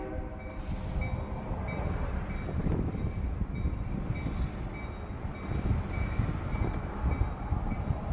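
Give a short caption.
Pennsylvania Railroad E-unit diesel locomotives sounding their multi-note horn.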